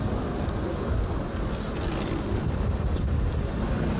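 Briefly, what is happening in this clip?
Outdoor street noise: a low, uneven rumble.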